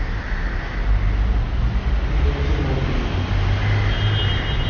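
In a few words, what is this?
rumble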